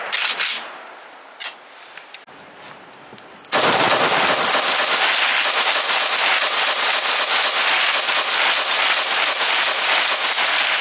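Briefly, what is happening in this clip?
Arsenal SA RPK-5, a semi-automatic RPK-pattern rifle in 5.56 NATO, firing.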